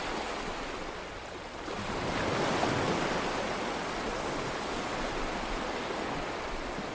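Ocean surf washing on a beach: a steady hiss of waves that swells a little about two seconds in.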